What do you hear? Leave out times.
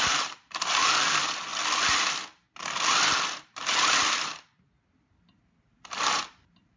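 RC snowmobile's motor driving its plastic track in a series of short throttle blips, a loud mechanical whirring rattle.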